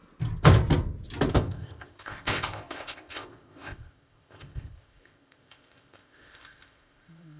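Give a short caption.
Irregular metallic knocks and clunks as sheet-metal parts inside a gas furnace cabinet are handled and shifted by hand.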